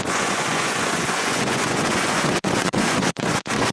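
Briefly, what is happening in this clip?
A long string of firecrackers, tens of thousands strong, going off in a continuous, very loud rapid crackle.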